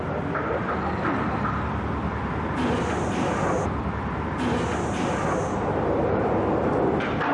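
Skateboard wheels rolling on a concrete parking-garage ramp: a loud, steady rumble with hiss, with two brief hissier stretches about two and a half and four and a half seconds in.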